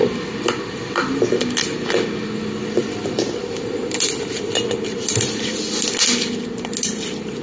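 Fluffy slime made from white glue and shaving cream being kneaded and stretched by hand, giving irregular sharp little pops and clicks, about a dozen of them, the loudest in the second half.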